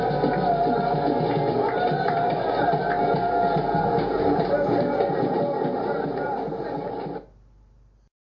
Corcovado - On the train to Corcovado